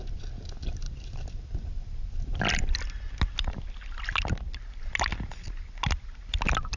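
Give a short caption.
Sea water sloshing and gurgling around a camera bobbing half-submerged at the surface, over a low muffled rumble.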